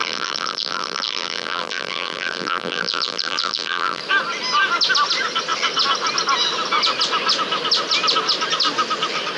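Birds calling in a busy chorus: quick runs of sharp, high chirps come in bursts every second or two over a steady stream of lower, repeated arched notes.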